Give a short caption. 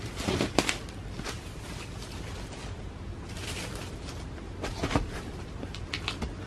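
Irregular rustling, scraping and light knocks of hands handling a hardcover photobook and its packaging on bubble wrap, with the book slid out of its case and opened, and the plastic crinkling now and then.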